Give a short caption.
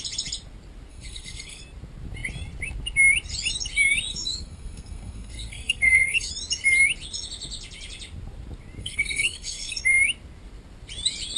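European goldfinches singing.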